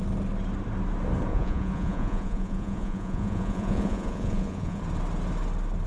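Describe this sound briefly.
Audi RS Q8's 4.0-litre twin-turbo V8, with its big exhaust resonator deleted, idling steadily.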